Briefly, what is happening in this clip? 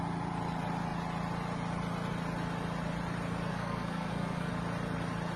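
Floating fish-feed pellet extruder running steadily at an unchanging pitch, powered and turning out pellets.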